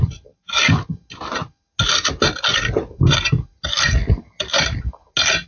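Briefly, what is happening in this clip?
Metal digging tool striking and scraping into packed earth and brick rubble, digging open a rat burrow.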